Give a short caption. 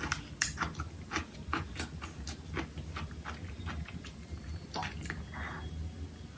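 Close-miked eating: a person biting and chewing food, with many small, irregular crunchy clicks and smacks.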